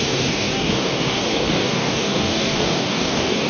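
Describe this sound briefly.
Loud, steady rushing noise of fast-flowing floodwater at a barrage.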